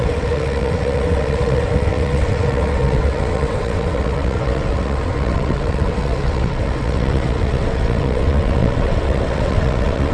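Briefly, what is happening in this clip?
Diesel engines of a passing river cruise ship running: a steady low rumble with a hum that grows loudest mid-way as the ship goes by.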